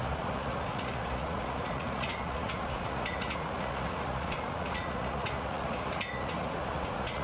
대한민국 서울특별시 서초구 서초4동 서초중앙로24길 27 - Rooftop, Raindrops ping
Apartment Rooftop, Raindrops making ping sound
저녁 아파트 옥상, 빗방울이 난간에 떨어지는 소리